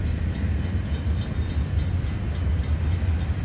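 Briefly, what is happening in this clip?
Steady low rumble of a CSX freight train moving away just after its last car clears the crossing, fading slightly.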